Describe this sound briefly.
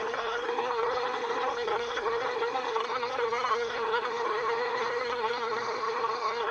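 Compact router on an MPCNC Primo CNC machine running steadily with a 1/8-inch single-flute end mill cutting slowly through plywood: a steady, even whine.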